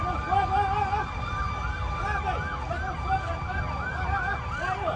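Emergency-vehicle sirens in a fast yelp, several overlapping, each rising and falling about three times a second, over a low steady rumble.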